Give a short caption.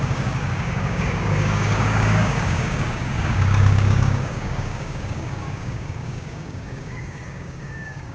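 Street traffic.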